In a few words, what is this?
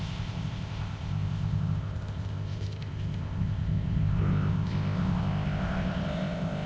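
UTV engine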